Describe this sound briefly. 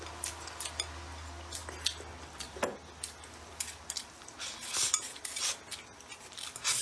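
Wooden chopsticks clicking and scraping against a ceramic bowl as rice is shovelled from the rim into the mouth, with several short bursts of slurping and eating noises.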